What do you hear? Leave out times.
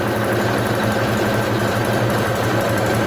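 Electric sewing machine running steadily as it stitches a hem along a folded fabric edge.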